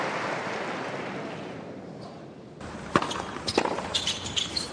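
Crowd applause dying away over the first couple of seconds. Then, after a cut, a tennis rally: sharp pops of the ball off racket strings and court, three main hits about a second apart, with brief high squeaks between them.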